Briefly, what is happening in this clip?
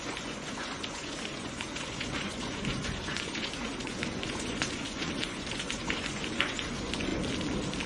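Steady rain with a patter of close individual drops.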